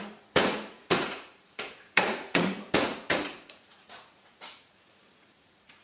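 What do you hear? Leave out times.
Hand smacking a 2021 Kawasaki Ninja 1000SX's plastic side fairing panel to snap it home into its clips.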